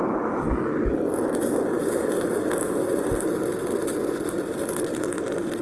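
Handheld kitchen blowtorch burning with a steady, even hiss of flame while it sears slices of raw horse mackerel on a steel tray.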